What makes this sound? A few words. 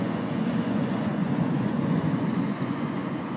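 sea water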